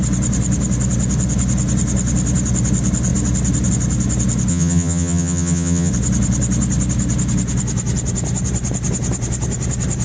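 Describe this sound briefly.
Gyrocopter in flight with its engine throttled back to idle.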